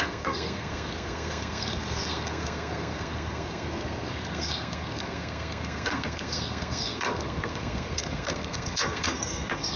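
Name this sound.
car door lock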